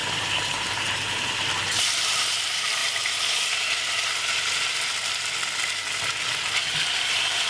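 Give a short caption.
Jerk-marinated steak frying in hot oil in a non-stick pot.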